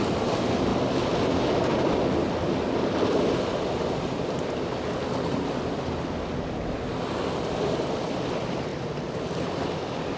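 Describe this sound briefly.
Wind buffeting an outdoor microphone over the wash of harbour water, rising and falling gently, with a faint low steady hum beneath that fits boat engines.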